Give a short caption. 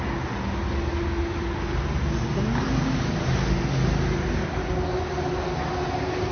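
Street traffic noise: cars and a trolleybus passing along the road, swelling and easing, with faint voices of passers-by.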